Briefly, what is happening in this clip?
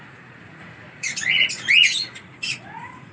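Rose-ringed parakeets calling: short, sharp chirps and squawks, many in quick succession, coming in bursts with brief quieter gaps between them.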